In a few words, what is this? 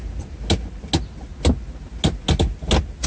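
gear shifter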